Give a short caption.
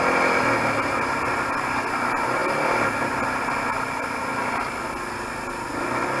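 250 cc quad ATV's engine running steadily while riding over a dirt track.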